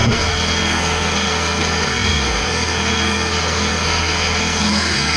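Steady whirring hum of a running motor, which cuts off abruptly near the end.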